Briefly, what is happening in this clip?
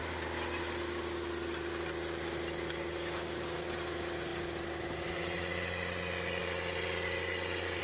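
CAT Challenger MT765B rubber-tracked tractor's diesel engine running steadily under load while pulling a Lemken Rubin 9 disc harrow through stubble. The engine note shifts pitch a couple of times, with a short rise about a quarter of a minute in.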